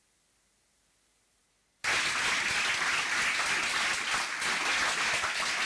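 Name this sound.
audience applause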